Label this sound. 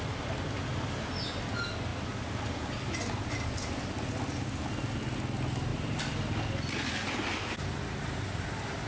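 traffic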